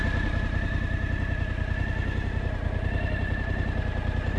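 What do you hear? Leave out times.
An engine running steadily at an even speed, with a constant high whine over it.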